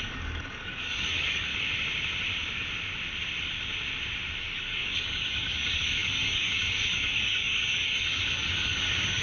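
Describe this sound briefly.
Paramotor engine and propeller droning steadily in flight, mixed with wind rushing over the microphone.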